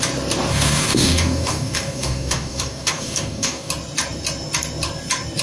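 Electric toaster oven running: its mechanical timer ticks steadily, about four ticks a second, over a low hum. About half a second in there is one louder short thump.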